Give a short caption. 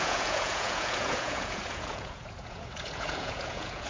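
Sea water washing against the shoreline rocks.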